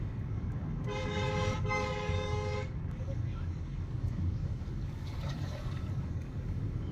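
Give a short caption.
Steady low road rumble inside a moving car's cabin.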